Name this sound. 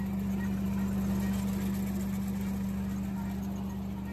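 combine harvester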